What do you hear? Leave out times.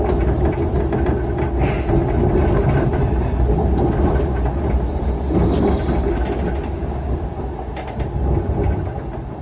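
Running noise of a Railjet passenger coach heard from inside: a steady rumble of wheels on the track, with occasional sharp clicks and a few short high-pitched squeals.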